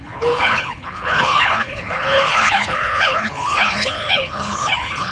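A small flock of white domestic geese honking over and over, their calls overlapping.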